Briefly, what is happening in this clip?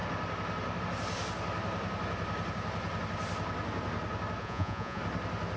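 Class 66 diesel-electric locomotive running slowly toward the listener.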